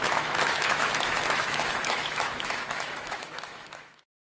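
Concert audience applauding, a dense patter of clapping that fades away and cuts off to silence about four seconds in.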